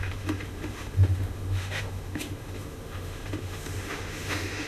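A person chewing a mouthful of food with her mouth closed: faint wet mouth sounds and scattered small clicks, over a low steady hum.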